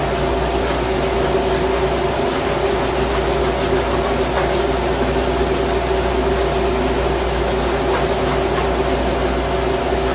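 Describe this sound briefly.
Fingers rubbing firmly over a vinyl decal's transfer tape on a plastic side panel, pressing the graphic's letters down so every corner sticks, in a steady scratchy rhythm. A steady low hum runs underneath.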